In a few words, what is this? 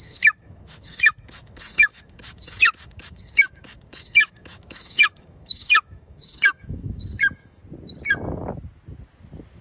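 bird of prey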